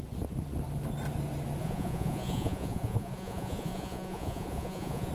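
Car engine running with a steady low hum as the car drives along, heard from inside the cabin. Gusts of low rumble come in the first half-second.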